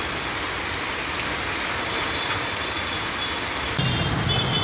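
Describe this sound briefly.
Road traffic on a rain-flooded street, with vehicles driving through standing water.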